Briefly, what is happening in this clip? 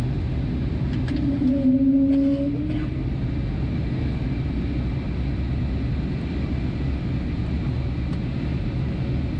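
Steady drone of an Airbus A320neo cabin in flight, engine and airflow noise heard from a window seat.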